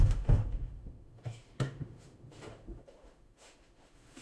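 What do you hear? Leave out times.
Kitchen tap running into the sink in several short spells, with clatter of pots and utensils.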